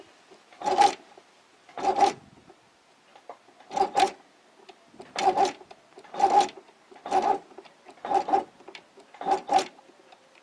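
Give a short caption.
Singer Inspiration 4210 sewing machine, retrofitted with a heavy-duty DC motor, stitching one needle stroke at a time.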